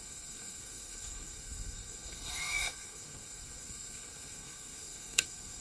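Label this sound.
drill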